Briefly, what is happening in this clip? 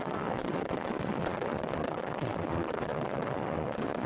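Aerial fireworks display with shells bursting in a dense, unbroken barrage, many reports overlapping into a continuous crackle.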